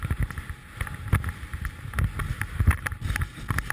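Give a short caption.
Wind rushing and buffeting over a camera microphone during a parachute descent, a steady gusty rumble strongest in the low end.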